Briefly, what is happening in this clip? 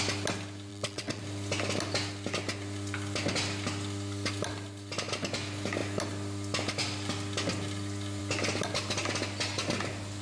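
Automated parts-feeding machine running: a vibratory bowl feeder's steady low hum under continuous rattling of small metal parts, with pneumatic handling units clacking in a quick repeating cycle.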